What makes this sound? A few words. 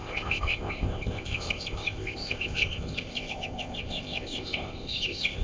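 chick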